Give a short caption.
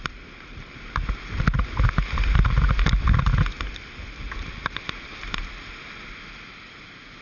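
Kayak running whitewater rapids: rushing, splashing water with sharp spatters of spray hitting the camera.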